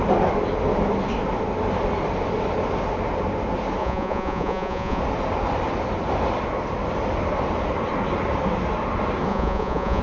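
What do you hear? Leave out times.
London Underground Piccadilly line train (1973 Stock) heard from inside the carriage, running through a tunnel.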